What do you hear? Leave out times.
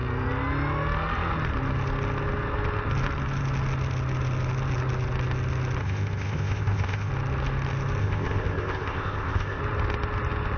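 Motorcycle engine with wind and road noise while riding.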